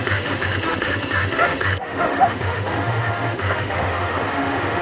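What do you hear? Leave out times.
Anycubic Kossel delta 3D printer printing, its stepper motors whirring in quick bursts with short high chirps as the print head changes direction, over a steady low hum.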